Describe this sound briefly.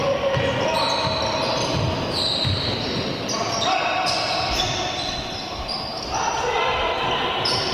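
Basketball bouncing as it is dribbled on a sports-hall court, mixed with players' shouted calls, echoing in a large hall.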